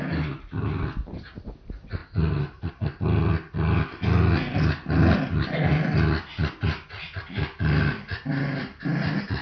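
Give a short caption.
Two Shiba Inus, an adult and a puppy, play-growling while tugging a rope toy.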